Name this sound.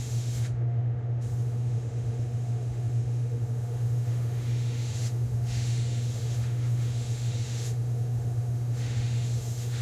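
airbrush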